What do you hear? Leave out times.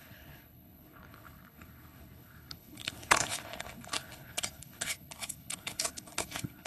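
Craft knife scraping and cutting along the edge of metal foil tape.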